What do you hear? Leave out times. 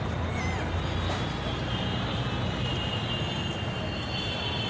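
Road traffic noise.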